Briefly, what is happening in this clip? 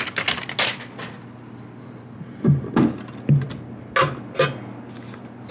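Pokémon TCG mini tins being opened and emptied by hand: clinks and clicks of the small metal tins and lids, with rustling of the plastic inserts and foil booster packs, in irregular bursts with short pauses between.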